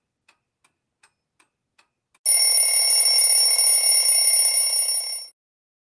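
Alarm clock ticking about two or three times a second, then ringing loudly for about three seconds before cutting off suddenly: a wake-up alarm.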